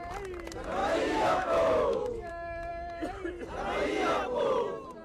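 Ayyappa devotees' namajapam, chanted as call and response. A single voice holds a long steady note, and the seated crowd answers loudly in unison. This happens twice, and the lead voice starts a third call near the end.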